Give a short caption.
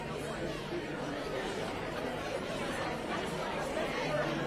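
A congregation chatting before a church service: many people talking at once in a large hall, a steady blur of indistinct conversation with no single voice standing out.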